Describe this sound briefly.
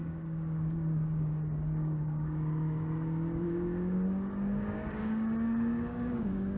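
McLaren 600LT's twin-turbo V8 heard from inside the cabin while driven hard on track. The engine note climbs slowly in pitch under acceleration and drops abruptly at each upshift, several times.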